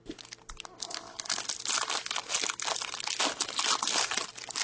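Foil wrapper of a hockey card pack being torn open and crinkled by hand: a few faint crackles at first, then dense crinkling and tearing from about a second in.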